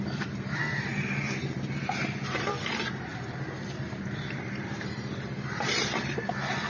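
A few faint clicks and taps from a metal serving spoon while onion-fish masala is spread by hand on a banana leaf, over a steady low hum.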